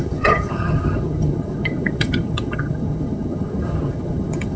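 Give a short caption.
Small clicks and taps of a Dotmod dotStick Revo vape coil and clear tank being handled and fitted together.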